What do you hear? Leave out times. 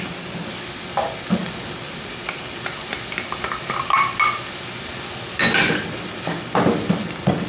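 Chopped cilantro, tomato, onion and garlic sizzling in bacon fat in a nonstick frying pan while being stirred with a spatula, which scrapes and knocks against the pan at irregular moments.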